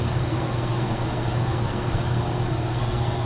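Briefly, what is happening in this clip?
RCA microwave oven running with a steady low hum, heating bottles of alcohol inside.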